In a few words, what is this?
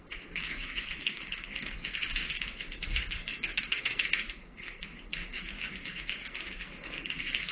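fabric rustling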